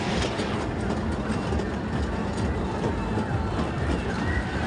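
A fairground ride running at speed: a loud, steady rattling rumble that starts suddenly just after the start.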